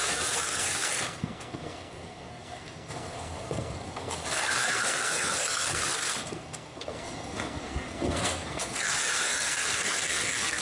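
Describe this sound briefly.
Packing-line machinery.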